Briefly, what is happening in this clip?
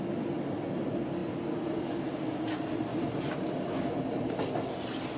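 Double-decker Stadler KISS electric train running, heard from inside the carriage by the doors: a steady rumble and hum.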